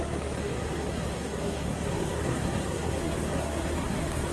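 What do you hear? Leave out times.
Motorcycle engine running steadily while riding along a road.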